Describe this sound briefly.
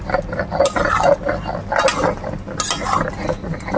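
A metal spatula stirring and scraping chopped bottle gourd in a steel wok, together with the rasping of a stone roller grinding spices on a grinding stone.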